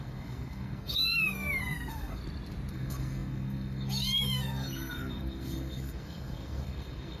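Kitten meowing: two high-pitched meows, the first falling in pitch about half a second in and the louder second rising and falling about three and a half seconds in, followed by a couple of fainter short mews.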